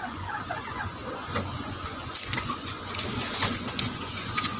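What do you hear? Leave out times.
Wood fire crackling in a native stove under a cooking pot.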